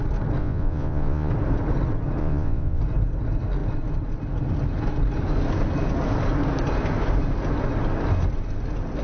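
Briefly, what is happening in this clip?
Camper van driving, heard from inside the cab: a steady low rumble of engine and road noise.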